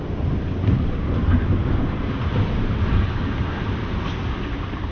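Low, uneven rumble of wind and sea noise aboard a sailing catamaran under way, with a faint click about four seconds in.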